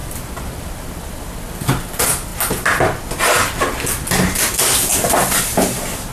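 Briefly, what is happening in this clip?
A cardboard trading-card box being cut open and handled: a string of short scrapes, rustles and clicks of cardboard and plastic wrap.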